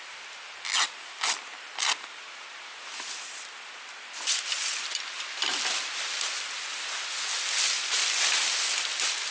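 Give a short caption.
Rustling and crinkling of an Aricxi camping shelter's fabric as it is pulled from its bag, unfolded and shaken out.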